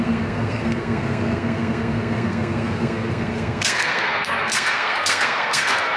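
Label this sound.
pistol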